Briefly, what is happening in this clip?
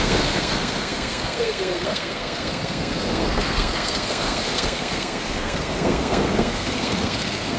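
Wind buffeting the microphone: a steady rushing noise with an uneven low rumble that swells and eases.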